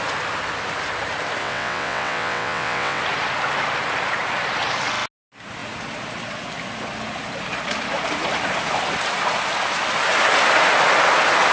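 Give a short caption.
Dense, continuous splashing of water as a packed tank of African catfish (Clarias) thrash at the surface during feeding, sounding like heavy rain.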